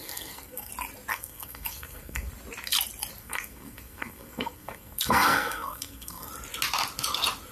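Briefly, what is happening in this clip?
A person chewing and biting food close to the microphone, quiet and intermittent, with small wet clicks.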